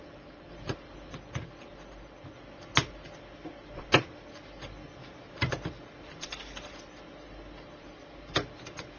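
Diagonal side cutters snipping off the wire leads of components soldered into a small circuit board: several sharp snips at irregular intervals, the loudest two in the middle.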